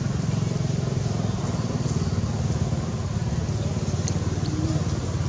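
A steady, low engine rumble with a fast, even pulse, like a motor idling, with a few faint ticks over it.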